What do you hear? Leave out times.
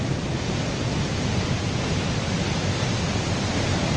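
A waterfall's falling water rushing, a steady even noise.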